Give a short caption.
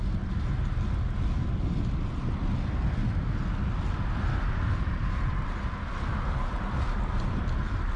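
Wind buffeting the microphone of a moving bicycle, mixed with passing car traffic: a steady rush of noise heavy in the low end.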